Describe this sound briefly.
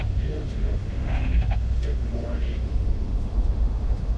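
Amtrak passenger train running, heard from inside the coach: a steady low rumble.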